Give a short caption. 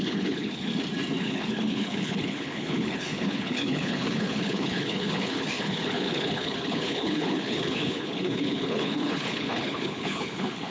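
GMTX 9014 diesel locomotive rumbling past slowly at close range, pulling freight cars that roll by after it with wheels clicking over the rail joints.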